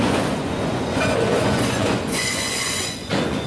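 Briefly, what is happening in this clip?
Freight cars of a slow CSX train rolling over a railroad track crossing: steady wheel noise with frequent clanks and knocks over the crossing and a thin, high wheel squeal.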